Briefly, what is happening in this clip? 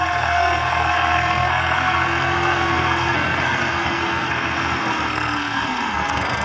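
Diesel farm tractor engines running steadily under load as the tractors level sand with rear blades.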